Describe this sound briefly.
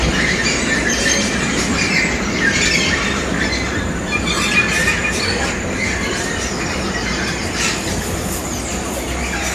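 A chorus of birds calling and chirping at dusk.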